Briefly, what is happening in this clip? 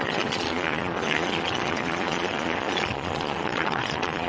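Rigid inflatable boat running at speed over choppy water: a steady rush of wind, engine and water noise.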